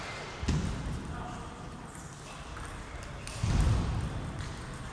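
Table tennis balls clicking on tables and bats in a busy sports hall, with voices in the background. Two loud, dull thumps land about a second in and near four seconds in.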